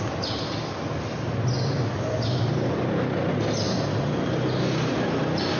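A small bird chirping, short high chirps about once a second, over a steady low rumble of distant traffic. There is a sharp click at the very start.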